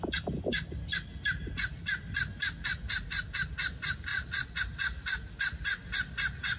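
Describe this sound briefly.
Guineafowl calling.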